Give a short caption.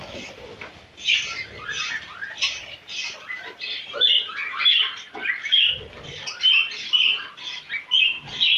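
Two male budgerigars warbling and chattering.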